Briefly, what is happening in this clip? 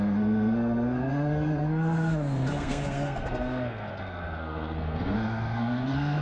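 Dirt bike engine running hard under throttle.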